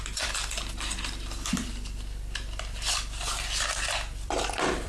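Small cardboard cosmetics box being opened and handled: a run of light clicks, taps and paper rustles as the flap is pulled and the product slid out, with one sharper snap near the end.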